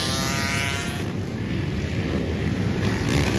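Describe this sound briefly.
Many dirt bike engines running at once, revved up and down so their pitches rise and fall over one another.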